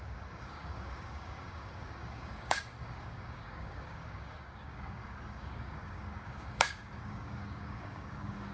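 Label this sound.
softball bat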